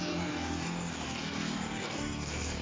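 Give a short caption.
Yamaha Rhino 700 UTV's single-cylinder engine driving past on a trail.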